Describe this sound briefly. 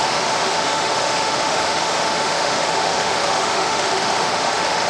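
GM-550 automatic packaging machine running at a constant pace: a steady mechanical hum made of several held tones over a continuous hiss of moving parts.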